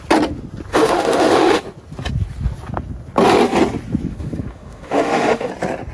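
Red plastic snow shovel scraping and pushing snow across a driveway, in about four separate noisy strokes of under a second each.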